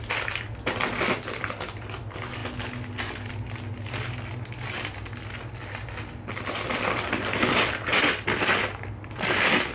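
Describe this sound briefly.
Clear plastic bags of small white LEGO bricks crinkling as they are handled and shaken, the plastic bricks inside clattering and clicking against one another.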